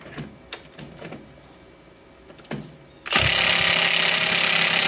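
Milwaukee M18 FUEL 2763-20 half-inch high-torque impact wrench hammering on a crankshaft pulley (harmonic balancer) bolt through a 19 mm deep impact socket. It starts abruptly about three seconds in, after a few light clicks of the socket being fitted, and the bolt does not break loose.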